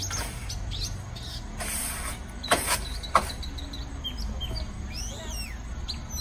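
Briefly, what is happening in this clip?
Small birds chirping and twittering throughout over a low outdoor rumble.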